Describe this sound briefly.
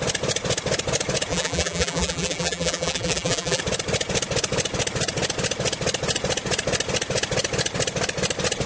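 The Curtiss OX-5 water-cooled V8 aero engine of a 1928 Command-Aire biplane, running at a steady, even speed with a fast, regular train of exhaust beats.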